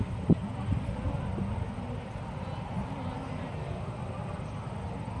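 Open-air ambience with wind rumbling on the microphone and faint distant voices, and a single sharp knock just under half a second in.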